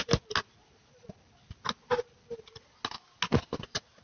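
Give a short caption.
Cardboard packaging being handled: irregular rustling, scraping and sliding of small card boxes as an action camera is worked out of its tray.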